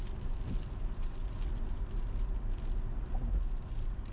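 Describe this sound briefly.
Car driving at speed on a wet road, heard from inside the cabin: a steady low rumble of tyres and engine with a fainter hiss above it.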